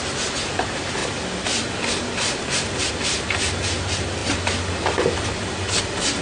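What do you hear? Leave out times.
Foam sponge scrubbed and dabbed over painter's tape on a puzzle piece, laying on dark paint: faint, quick rustling scrapes with scattered soft taps.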